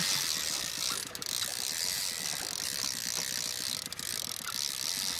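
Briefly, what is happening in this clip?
Fishing reel being cranked in with a ratcheting clicking while a fish is fought to the boat, over a small outboard motor running at idle and hiss of wind and water.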